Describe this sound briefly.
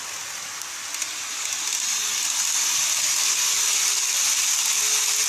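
N-scale model trains running on plastic track: a steady hiss of wheels and motors with fine rapid clicking.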